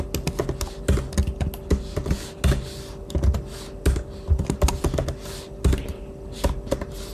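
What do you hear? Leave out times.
Typing on a computer keyboard: runs of quick keystrokes in bursts with short pauses between them.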